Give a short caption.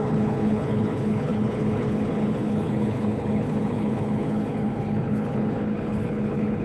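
A John Deere 75D excavator's diesel engine running steadily, a constant drone.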